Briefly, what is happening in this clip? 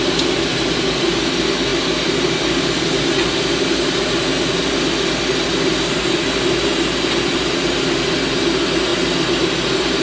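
Steady roar of a glassblower's bench torch flame together with the hum of the bench exhaust fan, running without a break.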